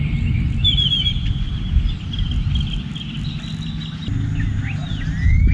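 Birds chirping and calling, with a quick run of high chirps about half a second in and a few short rising calls near the end, over a steady low rumble that swells near the end.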